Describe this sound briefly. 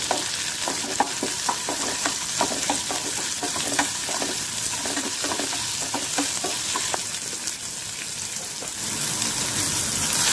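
Frying in a steel pan.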